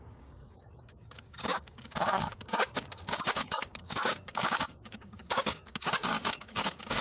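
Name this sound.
air wrench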